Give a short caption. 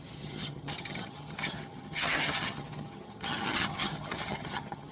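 A milk carton and a strip of corrugated cardboard handled by hand: the cardboard is rolled up tight and the carton's paperboard is folded and pressed. The result is irregular crinkling, scraping and tapping with short pauses between.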